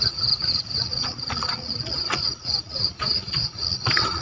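Insects in the surrounding forest calling in a steady, high-pitched, pulsing chorus of about five pulses a second. A few faint taps, footfalls on the paved path, come through underneath.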